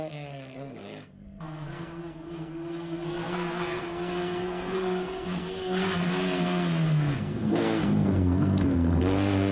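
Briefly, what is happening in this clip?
Rally car engines at full throttle on a gravel stage, the pitch climbing and falling again and again as the cars come through.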